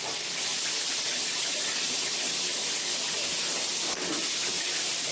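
Shower water running steadily into a bathtub, an even hiss, with one brief knock about four seconds in.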